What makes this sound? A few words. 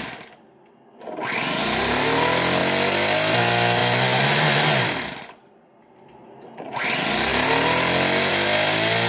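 engine starter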